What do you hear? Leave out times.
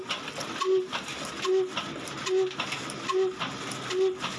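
Old Ruston Hornsby diesel engine running steadily, its big flywheels turning.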